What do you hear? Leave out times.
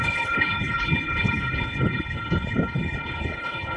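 Railroad grade-crossing warning bell starting suddenly and ringing in a fast, steady repeat, the signal that a train is approaching the crossing.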